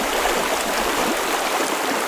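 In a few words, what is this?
creek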